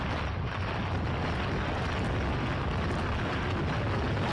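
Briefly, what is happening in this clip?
Loud, steady, overdriven rumbling noise with no distinct events.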